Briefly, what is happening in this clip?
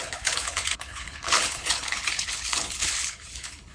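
Aluminium highlighting foil crinkling in irregular crackles as it is folded up and pressed against the scalp around a dye-coated section of hair.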